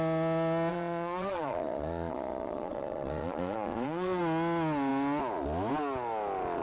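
Stihl MS270 chainsaw, its two-stroke clamshell engine ported at the lower transfers, running at a steady high pitch. About one and a half seconds in, the pitch starts to dip and climb back several times as the saw takes load in the cut. The sound then cuts off sharply near the end.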